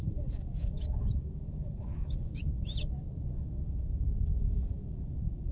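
Caged goldfinch giving a cluster of short, high chirps over about three seconds, over a steady low rumble.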